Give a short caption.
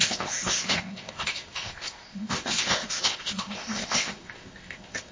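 A blind-bag packet crinkling and rustling in irregular bursts as a child struggles to tear it open, with several short low grunts of effort.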